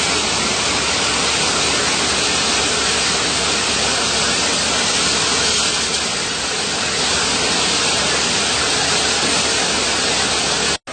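Muddy floodwater rushing along a flooded street: a steady, loud rushing noise. It cuts off abruptly shortly before the end.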